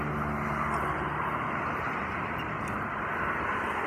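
Street traffic noise: a motor vehicle's engine hum that fades out about one and a half seconds in, over a steady rushing noise.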